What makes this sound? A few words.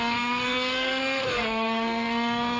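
motorcycle engine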